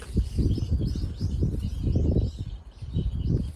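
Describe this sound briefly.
Handling noise from hands working a small pine into a plastic pot: irregular rustles, clicks and soft low bumps.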